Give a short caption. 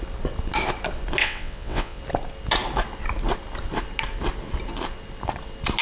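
Close-up eating sounds: a person chewing and crunching mouthfuls of rawon beef soup with noodles. A string of sharp clicks runs through it.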